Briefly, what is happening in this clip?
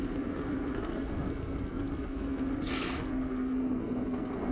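Bafang BBSHD mid-drive e-bike motor whining steadily under throttle, its pitch drifting slowly up and down with speed, over wind rumble on the microphone and tyre noise on the dirt trail.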